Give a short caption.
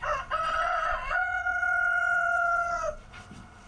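Rooster crowing: a few short rising notes.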